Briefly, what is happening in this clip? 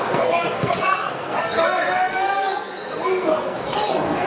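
Basketball dribbling and bouncing on a hardwood gym floor during live play, with players' and spectators' voices echoing in the hall.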